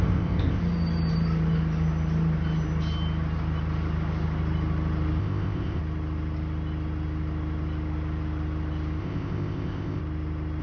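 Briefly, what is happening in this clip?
Bus engine idling steadily, heard from inside the passenger cabin.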